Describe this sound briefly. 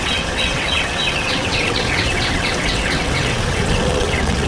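Water trickling steadily over a small stacked-rock waterfall, with songbirds singing over it; a fast series of high repeated notes comes several times.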